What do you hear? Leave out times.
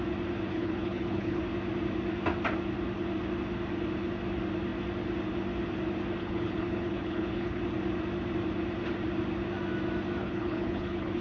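100-watt laser cutter running as it cuts an MDF sheet.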